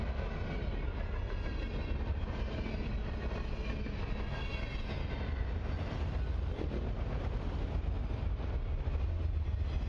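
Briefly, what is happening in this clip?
Long freight train rolling past at speed: covered hoppers, autorack cars and tank cars, their wheels rumbling and clicking steadily over the rails. A faint wavering high whine comes and goes over the rumble.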